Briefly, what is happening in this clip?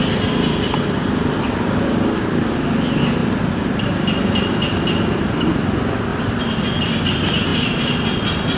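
Steady low outdoor rumble of background noise, with a high, fast-pulsing buzz that comes and goes several times.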